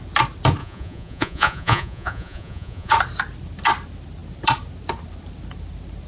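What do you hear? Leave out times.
Clear slime being squeezed and poked by hand, giving irregular sharp clicking pops, sometimes several close together, over a faint low hum.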